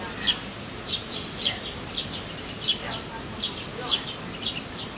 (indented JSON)
{
  "title": "No., Lane, Minxiang Street, East District, Hsinchu City, Taiwan - Lunchtime at Jin Shin Lake",
  "date": "2019-07-26 12:48:00",
  "description": "From within a covered park-bench area overlooking the lake, ducks, other birds and people pass the time, as the lunch hour concludes. Stereo mics (Audiotalaia-Primo ECM 172), recorded via Olympus LS-10.",
  "latitude": "24.78",
  "longitude": "121.01",
  "altitude": "82",
  "timezone": "Asia/Taipei"
}